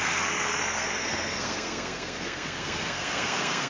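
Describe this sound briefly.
Roadside market din: a steady wash of passing traffic with people's voices in the background.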